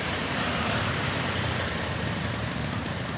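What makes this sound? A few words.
motorcycle traffic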